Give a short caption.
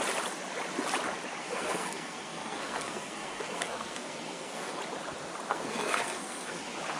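Shallow, rocky river water splashing in irregular surges as someone wades through it, over the steady rush of the current.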